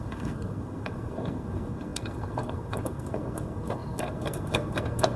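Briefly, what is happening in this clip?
A hand bit driver with a Phillips bit turning small screws, its ratchet clicking in quick runs of fine, even clicks, three main runs with pauses between.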